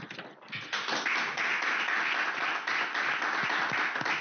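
A small group of people applauding. A few scattered claps build into steady, dense applause about a second in.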